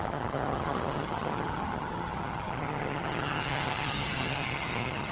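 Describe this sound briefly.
Road traffic heard from a moving bicycle on a city street: a steady rush of road and wind noise on a head-mounted camera's microphone.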